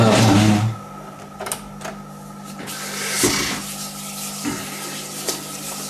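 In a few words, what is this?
voice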